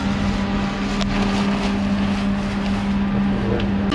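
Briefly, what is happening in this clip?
A steady motor hum holding one constant pitch.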